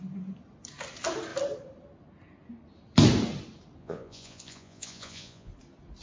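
Knocks, bumps and rustles of a small pet monkey clambering on a white PVC-pipe climbing frame, with one sharp bang about three seconds in.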